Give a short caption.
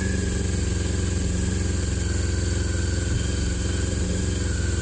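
Four-cylinder carbureted motorcycle engine idling steadily during carburetor synchronization.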